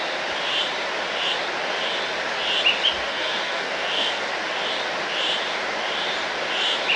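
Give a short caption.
Mountain stream cascading over boulders: a steady rushing hiss of water.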